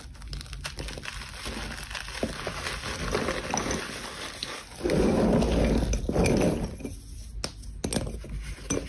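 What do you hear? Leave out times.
Dry reformed gym chalk crushed and crumbled by hand, a continuous crunching crackle.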